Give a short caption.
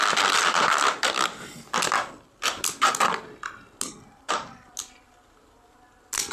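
Two Beyblade Burst tops, Dread Phoenix and Prime Apocalypse, clashing in a homemade stadium.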